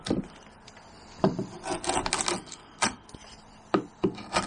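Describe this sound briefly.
A hand carving gouge slicing and scraping into cottonwood bark: a run of short, irregular cuts, some crisp, some longer scraping strokes.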